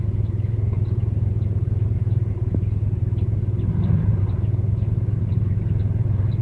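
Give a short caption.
Honda EX5 underbone motorcycle's small single-cylinder four-stroke engine running hard under load as it struggles for grip up a slippery mud hill.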